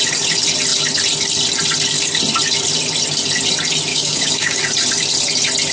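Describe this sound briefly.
Aquarium water trickling and dripping steadily, over a faint steady hum.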